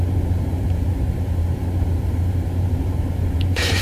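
Steady low rumble of road and engine noise inside a moving car's cabin at highway speed.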